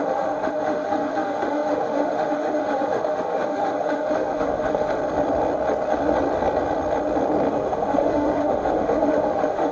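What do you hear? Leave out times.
Miniature railway train running along its track, a steady mechanical whirring of its drive and wheels on the rails, picked up by a camera riding on the train.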